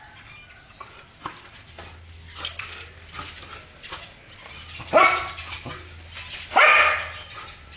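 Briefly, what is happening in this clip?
Dog barking in short, sharp barks while confronting a snake.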